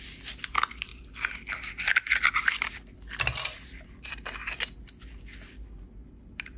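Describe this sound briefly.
A shucking knife prying and scraping at a raw oyster's shell: crunching, scraping and clicking of blade on shell, in bursts.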